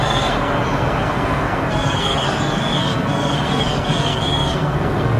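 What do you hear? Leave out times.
Blue jays calling: short, sharp, high notes in quick runs of two to five, repeated throughout.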